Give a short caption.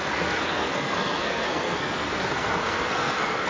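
Freight train of tank wagons passing close behind a DB class 185 electric locomotive: a low rumble as the locomotive comes by.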